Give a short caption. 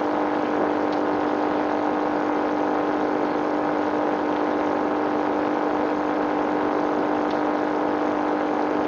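A steady hum at one constant low pitch with several fainter steady tones above it, and a few faint clicks.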